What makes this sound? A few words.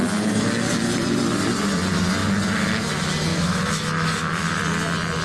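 dirt bike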